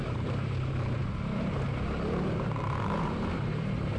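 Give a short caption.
Motorcycle engine running steadily while riding along a rough gravel road, heard from the rider's own bike, with a loud rumbling low band that wavers a little throughout.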